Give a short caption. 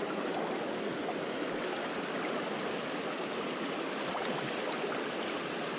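Shallow river water rushing steadily over rocks, heard up close.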